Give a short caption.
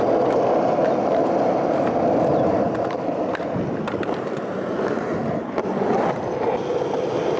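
Skateboard wheels rolling on concrete.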